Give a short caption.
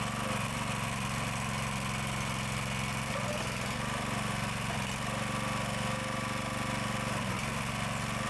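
Small gasoline engine of a DR towable backhoe running steadily, driving the hydraulics as the bucket digs out around a small tree.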